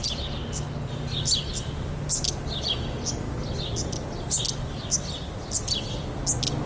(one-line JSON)
{"title": "Rue Jacques Cartier, Aix-les-Bains, France - Nouveaux nés", "date": "2022-06-16 12:00:00", "description": "Jeunes rouges-queues, sortis du nid nourris par leur mère.", "latitude": "45.70", "longitude": "5.89", "altitude": "235", "timezone": "Europe/Paris"}